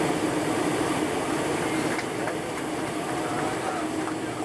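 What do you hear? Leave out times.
Cabin noise of a Boeing 747-400 taxiing: the jet engines running at low taxi power, a steady rushing hum with one constant droning tone.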